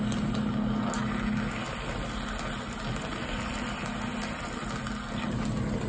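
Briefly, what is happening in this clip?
Gas welding torch flame hissing steadily against a steel shaft, the torch fitted with a number 10 tip that is too big to bring the steel to red heat.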